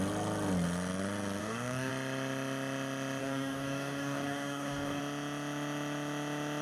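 Portable fire-fighting pump's engine being revved up: its pitch dips and wavers for about two seconds, then climbs and holds at a steady high speed as it drives water into the attack hoses.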